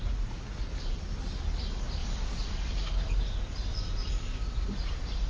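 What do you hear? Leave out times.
Birds chirping faintly over a steady low background rumble.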